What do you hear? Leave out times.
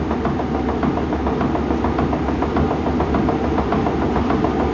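Water-driven mill machinery running: millstones grinding wheat, with a steady rumble and a rapid, regular clatter of knocks.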